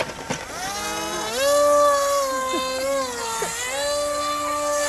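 Small electric motor of a homemade radio-controlled boat whining as it drives the boat across the water. The pitch rises about one and a half seconds in, dips briefly a little past the middle, then climbs back as the throttle changes.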